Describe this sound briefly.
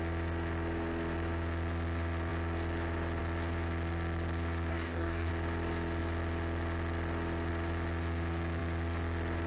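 Light aircraft's piston engine and propeller droning steadily in level cruise, heard loud inside the cockpit at an unchanging pitch.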